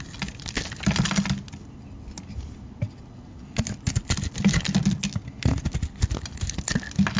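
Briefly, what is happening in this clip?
A snap-off utility knife blade shaving and carving bars of soap.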